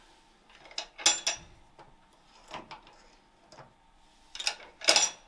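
Newly mounted hydraulic handbrake lever being worked by hand: several sharp metallic clacks, the loudest about a second in and near the end, some with a short ring.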